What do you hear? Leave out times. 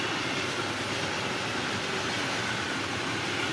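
Long freight train of hopper wagons rolling past.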